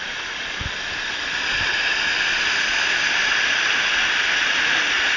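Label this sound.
river rapids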